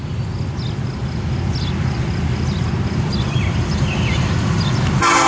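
Diesel locomotive air horn, an NS SD70ACe leading a freight train, starting a loud blast about five seconds in: a chord of several steady tones. Before it, a low rumble slowly builds as the train approaches, with faint bird chirps over it.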